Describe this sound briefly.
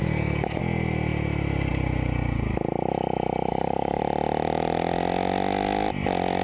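Motorcycle engine heard close to its exhaust, revving up and down over and over as the bike accelerates and slows on a track, with stretches held at high revs between the pitch drops.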